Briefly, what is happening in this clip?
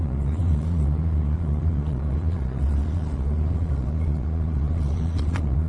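A vehicle engine idling with a steady low hum, with a few light clicks and scuffs scattered over it.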